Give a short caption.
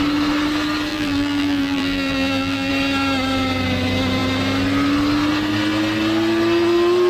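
Sport motorcycle's engine at racing speed, heard from onboard.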